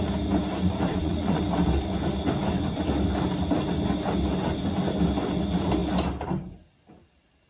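Siemens Extraklasse XL110A front-loading washing machine tumbling its drum in the Easy-Care 40° main wash: the motor hums with a steady high whine while the wet laundry sloshes and drops in the water. The tumble stops about six and a half seconds in and the machine goes quiet as the drum rests.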